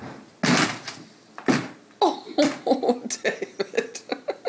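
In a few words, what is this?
glass door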